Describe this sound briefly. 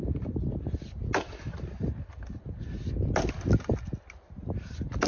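Axe splitting short firewood rounds.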